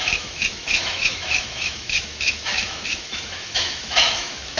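Wooden pepper mill being twisted to grind pepper, clicking evenly about three times a second, stopping about two and a half seconds in. Two or three louder scuffs follow near the end.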